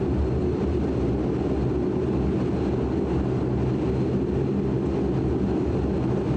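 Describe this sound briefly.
Steady cabin drone of a De Havilland Canada Dash 8-400 taxiing on its two Pratt & Whitney PW150A turboprops, heard from inside the cabin. Several steady low propeller tones sit under an even rushing hum, with no change in power.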